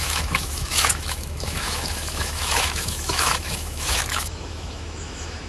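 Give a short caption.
Hands kneading and squishing minced-meat filling in a stainless steel bowl.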